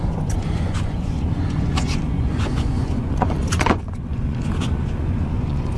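A steady low motor hum, with a few sharp slaps, the loudest about three and a half seconds in, from a live sheepshead flopping on a fiberglass boat deck.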